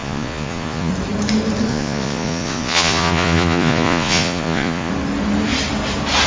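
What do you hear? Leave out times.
A cat rubbing and rolling on a wooden tabletop sprinkled with catnip.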